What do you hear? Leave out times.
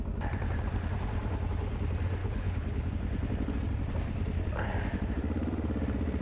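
Kawasaki KLE 500 dual-sport motorcycle's parallel-twin engine running steadily under way on a wet dirt track.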